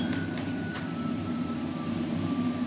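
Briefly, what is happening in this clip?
A very low note on a 32-foot pipe of a large pipe organ, sounding as a loud, steady, deep rumble felt as pressure in the ears. A few short, faint higher tones come and go over it.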